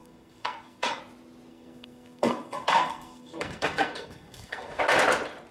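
A series of irregular knocks and short bursts of clattering, as of objects being handled and set down. The loudest come about three and five seconds in. A faint steady hum stops about two and a half seconds in.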